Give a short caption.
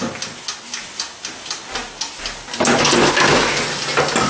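Countertop grill oven's mechanical timer ticking steadily after its knob is wound.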